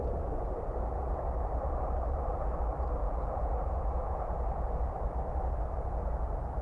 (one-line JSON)
{"title": "Berlin, NSG Bucher Forst - Bogensee, forest pond ambience", "date": "2021-02-28 18:30:00", "description": "(remote microphone: AOM5024/ IQAudio/ RasPi Zero/ LTE modem)", "latitude": "52.64", "longitude": "13.47", "altitude": "54", "timezone": "Europe/Berlin"}